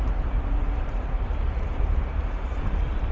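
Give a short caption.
Passenger ferry under way: a steady low engine rumble with a rushing noise over it.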